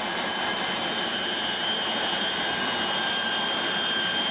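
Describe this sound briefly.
English Electric Lightning F.6's twin Rolls-Royce Avon turbojets running on the ground.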